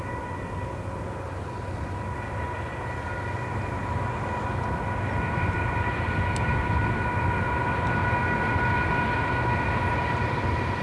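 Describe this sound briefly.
GE ET44C4 diesel locomotive (GEVO-12 V12 engine) approaching and passing under power.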